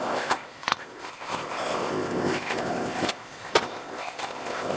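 Skateboard wheels rolling on asphalt, broken twice by a pair of sharp cracks about half a second apart: the tail popping and the board landing on a flatground trick. The second landing is the loudest crack.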